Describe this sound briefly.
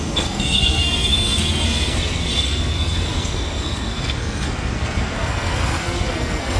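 Street traffic noise: a steady low rumble.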